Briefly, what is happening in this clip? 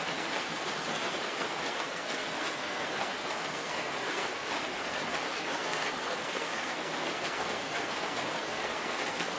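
Steady rain, an even hiss with no single drops or other events standing out.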